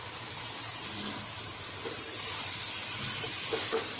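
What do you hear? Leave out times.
Raw beef pieces sizzling in oil and fried spice paste in a pot as they are stirred with a wooden spoon: a steady hiss with a few faint scrapes of the spoon.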